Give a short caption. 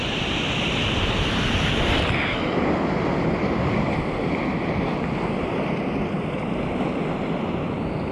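Whitewater rapids rushing and churning around a kayak on a river running high, with wind buffeting the microphone. Kayak paddle strokes splash into the water.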